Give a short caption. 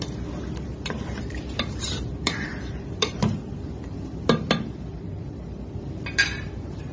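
A wooden spatula stirring chicken curry in a cooking pot, with about a dozen irregular knocks and scrapes as it strikes the pot's sides, over a steady low hum.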